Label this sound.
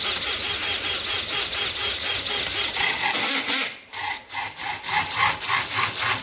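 drill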